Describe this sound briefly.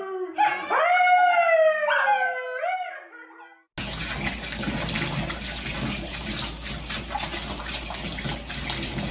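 A small curly brown dog and a man howling together, a long string of high howls that each slide down in pitch.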